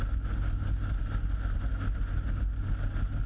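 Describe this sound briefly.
Motorcycle riding at a steady cruising speed: the engine runs evenly under a constant low rumble of wind over the handlebar-mounted microphone.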